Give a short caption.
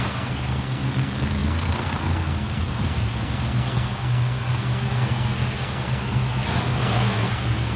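Several monster truck engines running as the trucks drive around a dirt arena, a loud steady low drone echoing in the hall, with brief surges of revving now and then.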